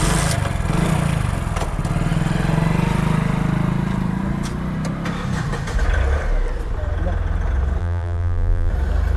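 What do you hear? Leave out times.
Petrol pump dispensing fuel through a nozzle into a motorcycle's tank, with motor or engine sound.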